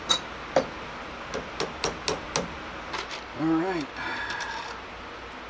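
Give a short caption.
A hammer tapping pins into a stack of laser-cut steel plates.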